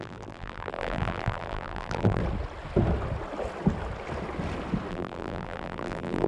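Creek water rushing and splashing through a shallow riffle around a kayak's bow, growing louder about half a second in, with a few short low knocks of water or paddle against the hull.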